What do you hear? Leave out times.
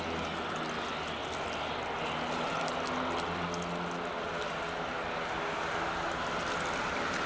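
DHC-3 Turbo Otter floatplane's turboprop engine and propeller running at low taxi power while it turns on the water: a steady drone whose pitch wavers slightly.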